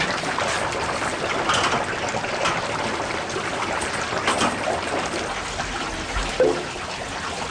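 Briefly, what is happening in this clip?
Battered chicken deep-frying in a vat of oil: a steady, crackling sizzle.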